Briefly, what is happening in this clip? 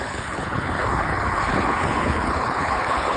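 LiAZ-5292.65-03 city bus pulling in and slowing to a stop at the kerb, its engine and tyre noise coming up close, with wind buffeting the microphone.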